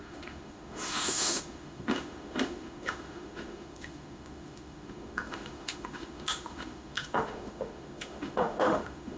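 Scattered small clicks and crunches, with a brief hiss about a second in and a louder knock near the end, when a metal spoon is set down on the tablecloth beside the ramekin.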